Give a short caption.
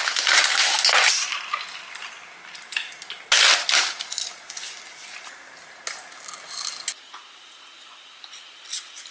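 Paper burger wrapper crinkling and rustling in several short bursts, with quiet chewing and bites of the burger in between.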